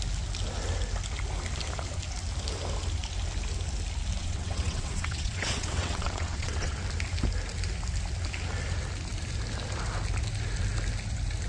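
Steady heavy rain falling, with many single drops tapping close by.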